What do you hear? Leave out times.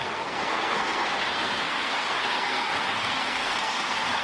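Lionel O gauge model trains running on three-rail track: a steady whir and rattle of metal wheels rolling over the rails.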